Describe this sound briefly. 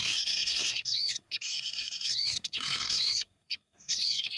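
Bird-lure recording of small songbirds: a looped mix of prinia calls (prenjak and hill prinia) with other small garden birds. Rapid, high chirping phrases come in dense bursts separated by brief pauses.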